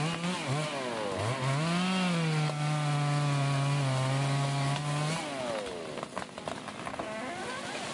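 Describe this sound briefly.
Gasoline chainsaw running at full throttle as it cuts through the trunk of a large sono tree, its pitch sagging briefly a few times under load and recovering.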